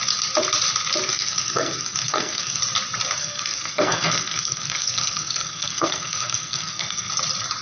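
Cubes of pork fat sizzling in their own rendered oil in a stainless steel frying pan, with a wooden spatula scraping and knocking against the pan as it stirs them. The spatula strokes come every second or so at first and thin out near the end.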